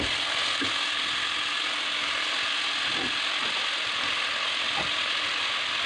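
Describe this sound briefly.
Shredded vegetables sizzling in hot oil in a stainless steel pan, stirred with a wooden spoon that scrapes and knocks against the metal over and over.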